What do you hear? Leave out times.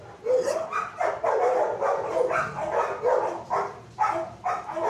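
Dogs barking in an animal-shelter kennel block.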